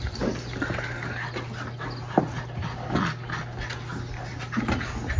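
Puppies panting and scuffling as they tug at a toy, with scattered light taps and clicks of paws on wooden deck boards.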